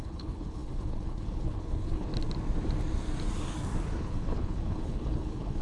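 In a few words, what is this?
cycling wind noise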